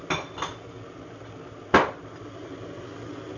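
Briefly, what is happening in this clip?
Arçelik Turkish coffee machine running with a steady low hum while it brews.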